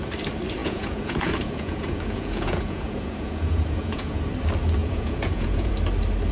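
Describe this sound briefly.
Scattered light clicks and knocks of small objects being handled, as in rummaging for art supplies.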